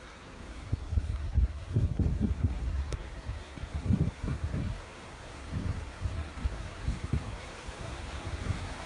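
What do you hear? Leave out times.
Floodwater running across a street and along the curb, a steady rushing hiss.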